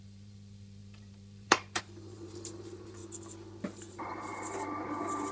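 Scophony Baird Mk I valve reel-to-reel tape recorder humming steadily: mains hum that persists after all the capacitors were replaced, which the owner hopes the hum dinger may reduce. About one and a half seconds in, two sharp clunks come from the controls as the reels start turning, with another click a couple of seconds later. Near the end a fuller, steady sound rises over the hum and grows louder as the machine runs.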